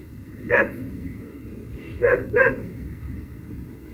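Puppy barking three times: one short bark about a second in, then two quick barks in close succession a little past halfway.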